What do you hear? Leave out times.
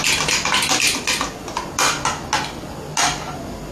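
A spoon clinking and scraping against a small glass of dressing as it is spooned onto a plate: a quick run of light clinks.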